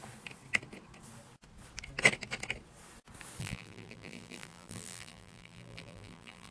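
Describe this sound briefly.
Light clicks and taps of small plastic Disney Doorables figures being set into a miniature display shelf, with soft handling noise between them.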